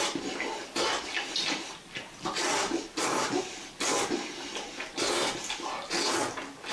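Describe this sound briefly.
A person slurping hot noodles off chopsticks.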